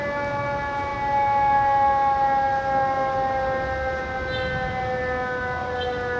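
Fire truck's mechanical siren, a Federal Q2B, winding down. Its wail falls slowly and steadily in pitch.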